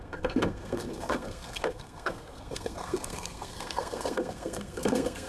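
A hooked trout splashing at the surface as it is played to the boat and scooped into a landing net: irregular sharp splashes and knocks, about seven of them, over a steady low wind rumble.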